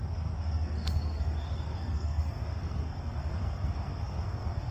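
Steady high-pitched chorus of insects such as crickets over a steady low rumble, with a single sharp click about a second in.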